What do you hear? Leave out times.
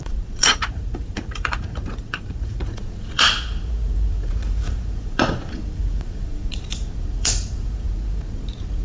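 LEGO plastic bricks being handled and snapped together: irregular sharp plastic clicks, with several louder snaps among many light ticks.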